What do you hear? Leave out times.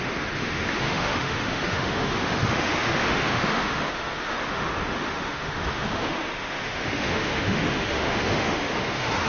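Small ocean waves breaking and washing up a beach.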